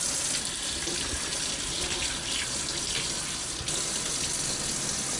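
Kitchen faucet turned on about a third of half a second in, its stream running steadily into a stainless steel sink as a cleaned squid body is rinsed under it to wash out the slime and ink.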